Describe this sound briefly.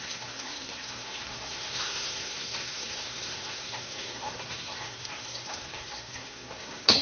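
Chicken deep-frying in a saucepan of hot oil, a steady sizzle.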